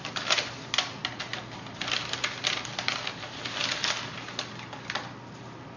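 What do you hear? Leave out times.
Brown paper takeout bag rustling and crinkling as hands dig around inside it, an irregular run of crackles.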